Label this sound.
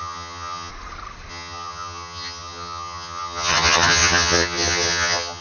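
frog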